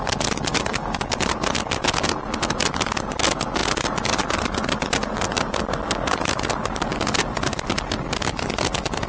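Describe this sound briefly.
Single piston engine and propeller of a light aircraft running steadily, heard from inside the cockpit as a loud, even drone.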